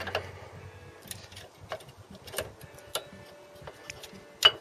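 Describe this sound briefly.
New brake pad being pushed and worked into the caliper carrier of a Ford Fiesta Mk7 front brake: a run of light metallic clicks and taps as the pad's backing plate meets the carrier and its clips.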